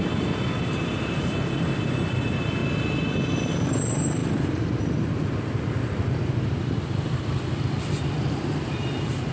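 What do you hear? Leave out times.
Loud, steady motorbike and scooter traffic noise heard from a moving motorbike, with a low engine and road hum. Horns toot several times.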